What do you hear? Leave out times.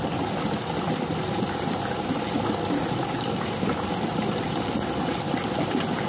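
Rain falling steadily, an even hiss with scattered sharp ticks of drops.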